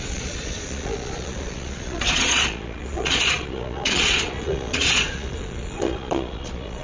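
A wooden stick scraped along a concrete floor four times in quick succession, each a short rasp, followed by a few light taps and knocks.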